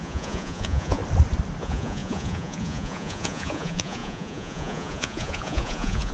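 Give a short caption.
Shallow bay water lapping and splashing around a wading angler, with wind on the microphone.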